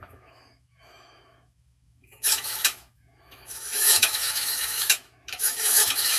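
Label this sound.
rotary dial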